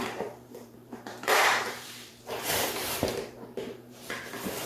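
Scissors cutting into a cardboard box: one loud sharp snip about one and a half seconds in, then a few quieter snips and scrapes.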